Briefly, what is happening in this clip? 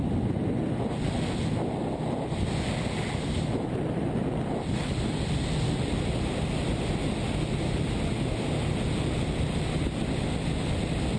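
Wind rushing over the microphone above the steady drone of a 1978 Yamaha XS400's air-cooled parallel-twin engine at cruising speed.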